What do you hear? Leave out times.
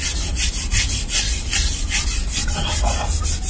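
A cloth rubbing oil into a knife's wooden handle.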